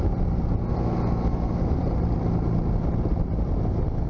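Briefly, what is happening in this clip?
1996 Honda CMX250C Rebel's 234 cc air-cooled parallel-twin engine pulling away.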